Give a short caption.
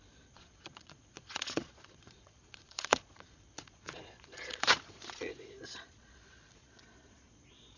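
Knife prying and breaking apart a rotting pine log, its soft wood cracking, splintering and tearing in sharp snaps.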